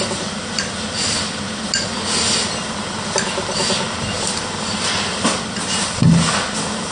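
Metal fork scraping and tapping against a ceramic bowl while mashing glue, with scattered light clicks and one louder knock a little past five and a half seconds in.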